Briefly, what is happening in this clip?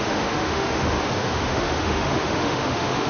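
Steady rushing of a fast-flowing river churning over rocks in rapids.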